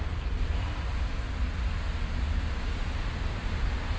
Mittags im Fussgängertunnel unter der stark befahrenen Jägerhofstrasse - Arbeitslärm vom Baumschnitt, Schritte und Fahrradfahrer - eine lose Gitterabdeckung.
soundmap nrw: social ambiences/ listen to the people - in & outdoor nearfield recordings